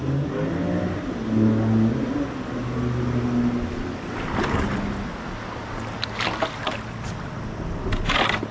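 An inflatable kayak's hull grinding up onto a concrete boat ramp, with a low wavering scrape at first, then rougher scraping and a few sharp knocks later on.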